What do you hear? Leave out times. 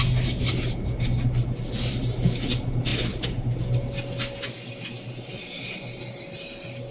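Knives and a hooked metal tool working a giant bluefin tuna: scraping and cutting through skin and flesh, with many sharp knocks and clicks of metal on the fish and the table, over a steady low hum.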